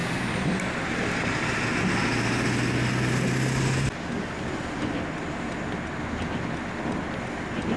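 Roadway noise from vehicles at a highway crash scene: a steady rumble with a low engine hum. About three and a half seconds in it drops suddenly to a quieter, even hiss.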